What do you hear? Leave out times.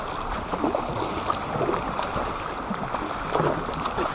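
A double-bladed paddle stroking through calm sea beside an inflatable kayak: the blades dip and pull with splashing and trickling water. A few sharp knocks cut through it.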